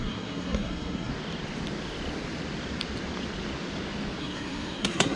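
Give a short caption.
Steady outdoor background noise with a few faint clicks from hands handling a small fish and fishing line.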